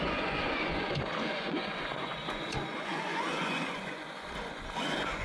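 Rustling through grass and brush with a few sharp clicks, the loudest about two seconds in.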